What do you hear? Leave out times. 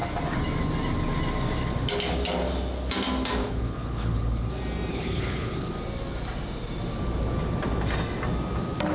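Cast-iron foundry machinery at work: metal clanks and knocks from the moulding line and steel mould flasks on roller conveyors, over a steady high whine. After a short drop, a loader's engine runs steadily as it handles scrap iron.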